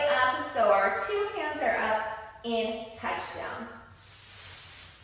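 A woman speaking in several short phrases, then, about three seconds in, a softer, even noise with no voice in it.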